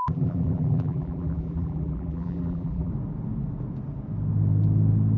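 A short steady test-tone beep, then a Stage 3 JB4-tuned BMW M4's twin-turbo straight-six exhaust heard from inside the cabin while driving: a low steady drone that swells louder twice, briefly about a second in and again for over a second near the end.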